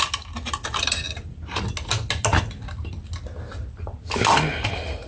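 Scattered small metal clicks and clinks as a Barry Grant Speed Demon carburetor is shifted and fitted down over its mounting studs onto the adapter plate, with a couple of louder knocks near the end as it seats.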